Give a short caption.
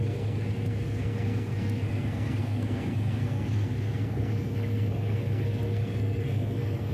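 Case IH 5140 Axial-Flow combine running steadily while harvesting corn.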